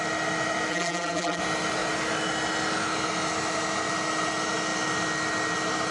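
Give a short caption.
Homemade waste-oil drip forge running at a low setting: a steady, even whir and hum of the burner and its air blower.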